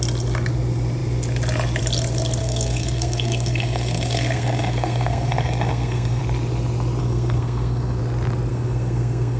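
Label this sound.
beer pouring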